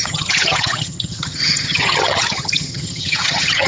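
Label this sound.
fishing net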